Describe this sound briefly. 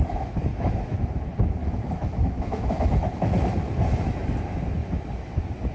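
Passenger train carriage running along the track at speed, heard through an open window: a steady, loud rumble of wheels on rails with scattered light clicks and rattles.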